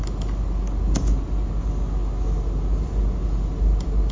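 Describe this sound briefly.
Computer keyboard keys clicking in a few scattered taps as text is typed.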